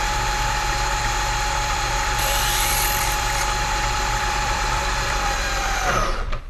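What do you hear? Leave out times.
Milling machine spindle spinning up to speed, running steadily while a small drill bit bores a drive-screw hole through a brass ID tag into an aluminium block.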